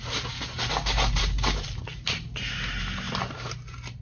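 Yellow padded bubble mailer being torn open and handled, its paper crinkling and tearing in short bursts, with one sharp click a little past halfway.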